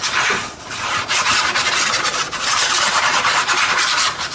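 Ink applicator rubbed quickly back and forth along the edge of a sheet of pattern paper: a run of dry scraping strokes that inks the paper's white core so the edge stands out.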